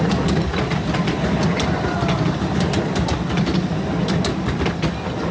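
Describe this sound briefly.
A miniature steam train running past on its track.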